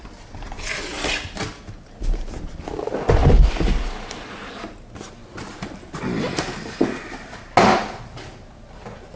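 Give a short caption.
A cardboard shipping case being handled and opened, with irregular scraping and rustling of cardboard and plastic wrap, and knocks as shrink-wrapped hobby boxes are taken out and set down in stacks.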